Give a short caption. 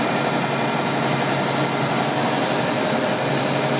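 1994 Olathe 876TG tub grinder's engine running steadily.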